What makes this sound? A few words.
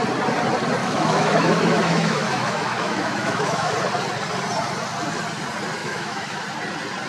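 ambient noise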